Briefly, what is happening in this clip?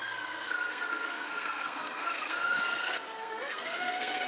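Electric motor and gearbox of a 1/8-scale Traction Hobby KM5 G550 RC crawler whining as it crawls over rocks, the pitch rising and falling with the throttle. The sound jumps abruptly several times.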